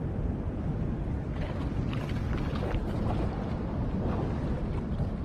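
Wind buffeting the microphone over waves washing across a rock ledge, with louder rushes of surf in the middle of the stretch.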